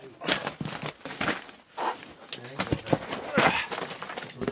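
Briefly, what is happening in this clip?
People scrambling over loose rock: repeated crunching footsteps, scrapes and knocks, with clothing rustling.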